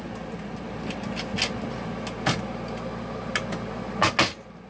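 Curved wooden overhead locker doors being shut, with a few sharp latch clicks and a loud double clack near the end as one door is pressed closed. A steady low hum runs underneath and drops away after the final clack.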